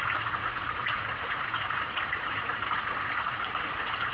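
Wood fire burning in a rocket stove: a steady rushing hiss with scattered crackles and pops, the stove drawing well as it comes up to temperature.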